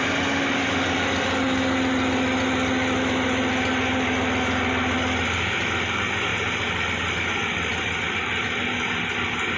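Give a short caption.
TAFE tractor's diesel engine running steadily while working the hydraulic tipping trolley to dump soil.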